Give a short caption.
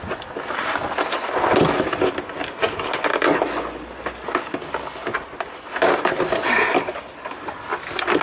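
Cardboard shipping box being opened by hand: its plastic strap cut, flaps pulled open and loose foam packing peanuts rustled, in irregular crackles, scrapes and knocks.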